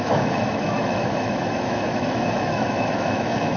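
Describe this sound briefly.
Passenger train running slowly into a station.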